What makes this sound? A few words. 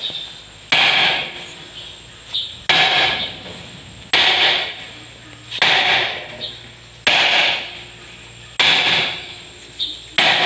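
sledgehammer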